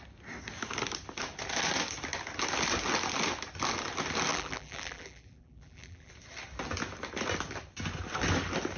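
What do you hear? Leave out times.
Plastic snack bags and packaging crinkling and rustling as items are pushed and rearranged inside a plastic basket.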